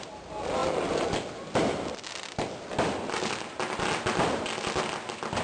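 Aerial fireworks bursting and crackling: a dense, rapid crackle with a few louder bangs among it.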